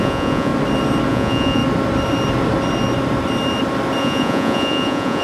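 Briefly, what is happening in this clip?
Ship's crane machinery running with a steady humming drone while lowering a heavy load, and a high-pitched warning beeper sounding over and over at an even pace.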